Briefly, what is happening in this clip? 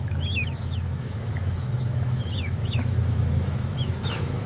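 Ducklings peeping, many short high chirps scattered throughout, over water splashing as they paddle. A steady low hum runs underneath.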